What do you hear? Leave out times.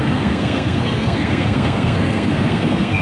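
Outdoor ambience.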